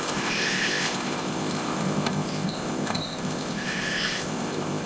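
Spinning reel cranked in two short bursts of whirring, about a second in and again near the end, as a hooked fish is reeled in, with a few faint clicks in between over a steady hiss of moving air and water.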